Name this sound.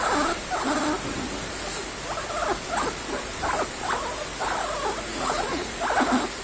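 guinea pig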